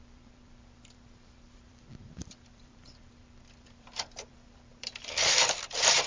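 A few faint clicks of a hand tool on the metal needles, then, about five seconds in, the carriage of a bulky knitting machine is pushed across the needle bed: a loud, noisy sweep that surges several times.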